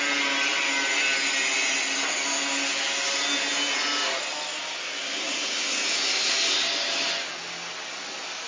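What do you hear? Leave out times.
Angle grinder working stainless steel sheet: a harsh, continuous whine whose pitch sags and recovers as the disc is pressed into the metal.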